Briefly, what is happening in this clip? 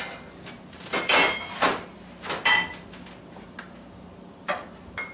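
Metal kitchen utensils and dishes clinking: a scatter of light taps and clicks.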